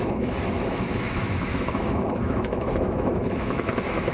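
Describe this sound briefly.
Wind rushing and buffeting over a helmet-mounted camera's microphone during a parachute descent under an open canopy. The noise is loud and steady.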